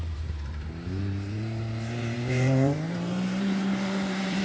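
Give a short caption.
A Can-Am Maverick X3 side-by-side's turbocharged three-cylinder engine revs under throttle.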